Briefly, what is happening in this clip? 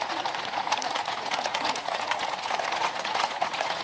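A column of horses walking on brick paving: a dense, continuous clip-clop of many hooves overlapping.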